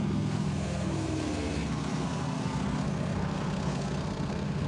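Biplane's piston engine and propeller flying a low pass, a steady loud drone that drops in pitch about one to one and a half seconds in as the plane goes by.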